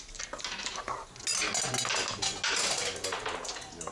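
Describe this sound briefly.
Dice rattling in a cupped hand and thrown onto a backgammon board, and checkers clacking as they are moved: several quick clattering runs of clicks with short pauses between.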